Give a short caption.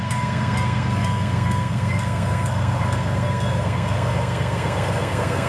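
Sri Lanka Railways Class W1 diesel locomotive approaching and passing.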